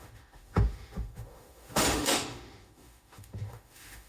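A knife being forced down through a tough raw butternut squash, with the squash and blade knocking against a plastic cutting board in a series of thuds. The loudest are two sharp knocks close together about two seconds in.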